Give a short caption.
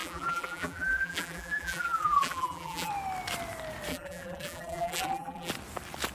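An emergency-vehicle siren wailing slowly.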